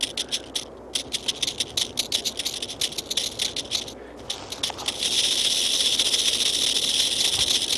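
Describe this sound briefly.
Western diamondback rattlesnake rattling its tail: first in short separate bursts.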